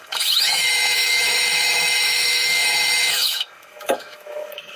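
Metal lathe spindle motor starting with a rising whine, running steadily for about three seconds, then winding down quickly and stopping. A single sharp click follows about a second later.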